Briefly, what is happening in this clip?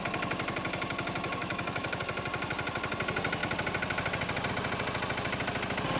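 Mahindra Yuvraj 215 NXT mini tractor's single-cylinder diesel engine running steadily with a fast, even thudding pulse while pulling a cultivator through the soil.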